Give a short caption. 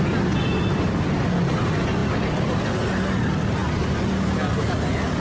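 Steady street traffic from motorcycles and cars passing on a city road, with a continuous engine hum under the noise of passing traffic.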